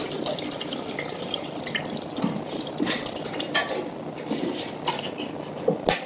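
Canned pineapple and its juice being tipped into a food processor bowl: liquid splashing and dripping with small irregular clicks, then a sharp knock near the end.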